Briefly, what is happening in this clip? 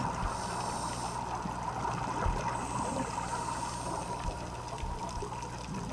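Underwater sound through a camera housing: a steady hiss with a thin steady tone.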